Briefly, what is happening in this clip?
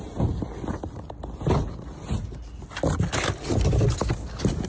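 Brown packing paper and plastic wrap rustling and crinkling as a boxed evaporator coil is unpacked.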